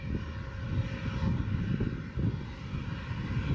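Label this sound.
jet engine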